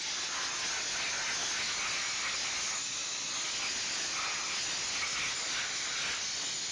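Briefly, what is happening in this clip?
Diesel steam cleaner's lance jetting steam with a loud, steady hiss.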